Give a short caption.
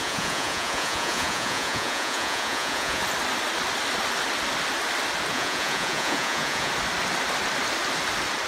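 The Azusa River, a clear, shallow mountain river, rushing steadily over its stony bed.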